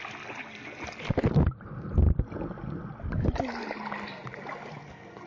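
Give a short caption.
Pool water splashing and sloshing right at the microphone.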